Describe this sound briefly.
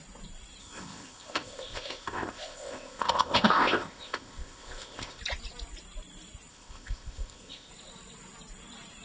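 Steady high-pitched insect drone.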